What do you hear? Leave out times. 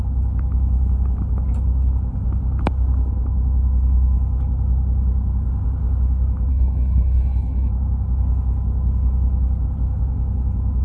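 Fishing boat's engine running steadily as a low rumble, with a faint steady hum over it and a couple of light clicks.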